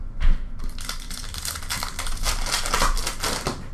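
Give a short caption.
Hockey card box and foil packs being opened by hand: wrappers tearing and crinkling, and cards and cardboard handled with scattered clicks and taps.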